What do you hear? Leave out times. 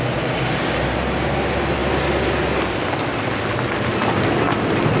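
A pickup truck's engine idling with a steady rumble.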